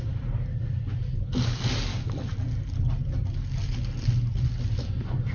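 Rustling and scraping from hands working in a large plastic tub, growing rougher about a second in, over a steady low hum.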